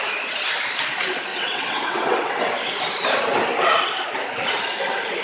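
Several radio-controlled stadium trucks racing on a dirt track: a steady hiss of motors whining and tyres scrabbling on the dirt, with faint rising and falling whines as the trucks speed up and slow, and a couple of short knocks.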